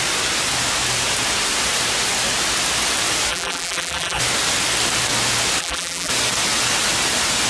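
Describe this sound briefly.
Steady rain falling, an even hiss that grows gradually louder.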